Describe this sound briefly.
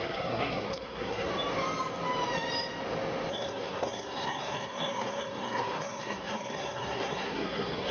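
ÖBB class 1142 electric locomotive and its Intercity coaches pulling away slowly at departure, with a steady rolling noise throughout.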